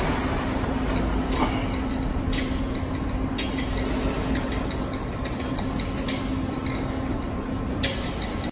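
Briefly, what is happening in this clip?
Steady machinery hum in a packaging-machine workshop.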